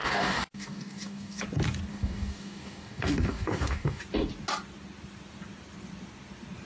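A few short knocks and soft thumps, the loudest about one and a half seconds in, then only a faint steady hum.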